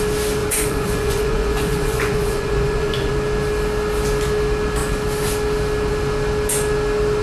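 MT-3103 bulb-socket fan heater running, its small fan giving a steady humming tone. Two sharp clicks sound, about half a second in and about six and a half seconds in.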